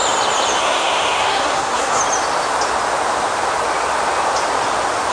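Steady outdoor background hiss with a few faint, brief, high bird chirps.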